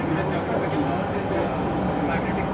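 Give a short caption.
Detroit Diesel Series 50 diesel engine of a 2001 Gillig Phantom transit bus running steadily under way.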